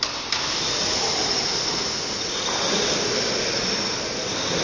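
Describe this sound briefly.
Concept2 air-resistance rowing machine being rowed.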